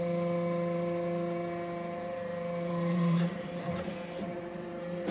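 Hydraulic aluminum-chip briquetting press running: a steady machine hum that grows louder, then stops about three seconds in with a sharp click, followed by a metallic knock near the end.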